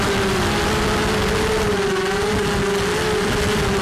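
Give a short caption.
Bolt 250 quadcopter's Cobra 1960KV brushless motors and propellers whining under a loud rush of air, heard from the onboard camera. The pitch wavers and sags as throttle eases.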